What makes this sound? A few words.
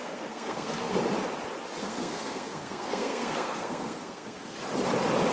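sea waves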